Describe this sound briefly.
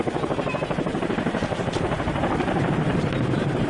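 RAF CH-47 Chinook's tandem rotors beating in a rapid, even pulse as it flies past low.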